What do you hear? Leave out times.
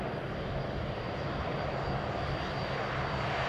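Bombardier Dash 8 Q400 turboprops running while the aircraft taxis.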